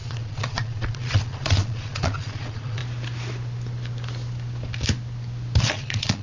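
Paper playing cards being handled and laid down on a wooden tabletop: scattered sharp slaps and snaps, with three quick ones about five and a half seconds in. A steady low hum runs underneath.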